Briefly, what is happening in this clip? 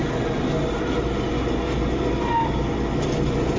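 Metal-cutting band saw running through a metal bar: a steady mechanical hum and grinding rasp of the blade in the cut.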